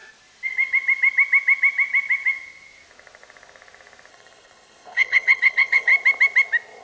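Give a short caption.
Woodpecker calling.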